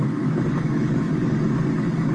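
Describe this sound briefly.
Simulated water pouring into a tank through a fully open fill valve: a steady, low rushing noise with a faint hum, unchanging throughout.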